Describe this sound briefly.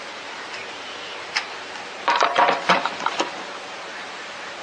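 Socket ratchet worked on a car battery terminal clamp.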